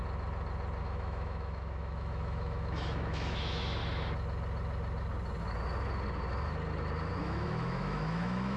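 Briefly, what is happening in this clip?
Diesel semi-truck engines running, typical of Detroit Diesel two-strokes, in several clips one after another; the sound changes abruptly a few times.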